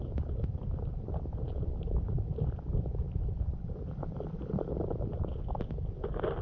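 Underwater ambience heard through a camera's waterproof housing: a steady, muffled low rumble of moving water, with scattered faint clicks and ticks.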